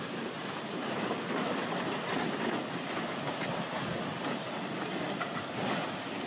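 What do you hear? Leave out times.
Flash floodwater rushing down a drained lake channel: a steady noisy rush that swells and eases unevenly, with a few faint ticks.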